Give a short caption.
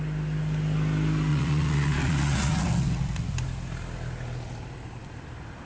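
A motor vehicle passing by.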